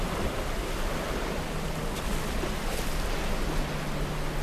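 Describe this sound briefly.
Waves breaking and wind buffeting the microphone, with the low hum of outboard engines coming and going as a center-console boat with twin Mercury 300 outboards powers through the surf.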